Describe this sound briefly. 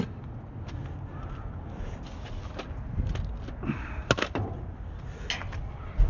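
Irregular knocks, thuds and clatter of things being handled and knocked against a metal dumpster.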